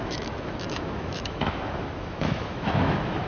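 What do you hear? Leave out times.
Fireworks display: aerial shells bursting.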